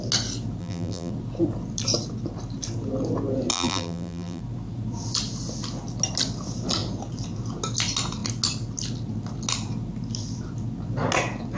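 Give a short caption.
Close-miked chewing and mouth sounds of a person eating a chicken and oatmeal dish, with many short sharp clicks and smacks scattered throughout.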